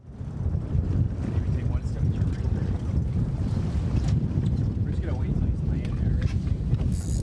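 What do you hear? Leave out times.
Wind buffeting the microphone aboard a fishing boat at sea, a steady low rumble.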